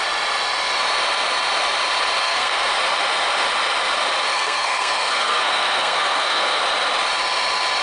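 Benchtop solder fume extractor fan running steadily, an even whooshing hiss.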